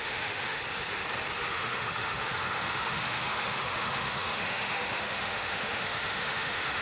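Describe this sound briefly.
Several tractors' diesel engines running at low speed as the tractors drive past one after another on a dirt road.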